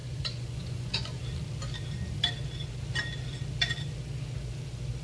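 About six light glass clinks, roughly one every two-thirds of a second, each ringing briefly: a wire whisk knocking against glass mixing bowls as wet strawberry-and-egg mixture is poured into the dry ingredients.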